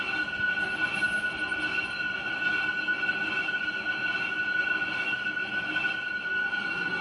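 Workshop machine tool running with a steady whine over rough mechanical noise, unchanging throughout.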